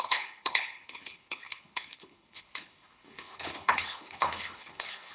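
Metal clinking as sugar is knocked out of a bowl into a kadai, then a steel spatula scraping and clicking against the pan as the sugar is stirred into hot mango pulp for halwa.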